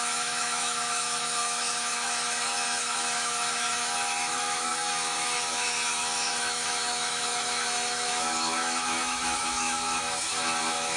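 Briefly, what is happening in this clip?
Stayer AGR24 large angle grinder with a 3 mm Hausen disc soft-starting.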